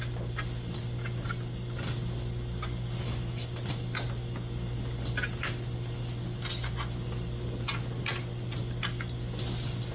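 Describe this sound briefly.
A fork's tines pricking rounds of puff pastry on a parchment-lined baking tray, making scattered light taps and clicks, over a steady low hum.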